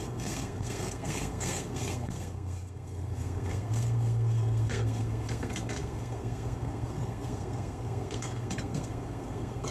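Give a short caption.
Kitchen knife sawing through the crunchy crust of a freshly baked beer bread loaf in short rasping strokes.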